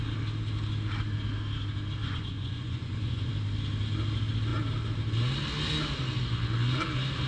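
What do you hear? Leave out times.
Polaris Indy Lite 340 snowmobile's two-stroke engine idling.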